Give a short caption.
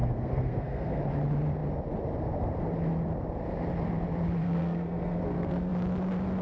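Suzuki GSX-R sport motorcycle engine running at speed, under a heavy, steady rush of wind on the microphone. The engine note climbs in steps and falls back several times as the rider accelerates and eases off through the bends.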